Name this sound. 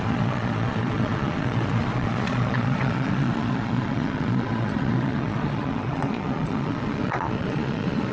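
spoon and bowl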